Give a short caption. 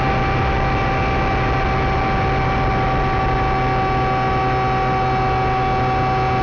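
Electric motor and propeller of a Parkzone Icon RC seaplane, recorded from on board in flight: a loud, steady whine of several fixed tones over a rush of air noise.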